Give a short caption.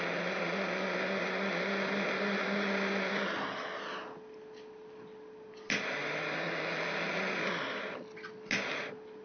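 Small gas torch burning with a steady hiss while it heats heat-shrink tubing.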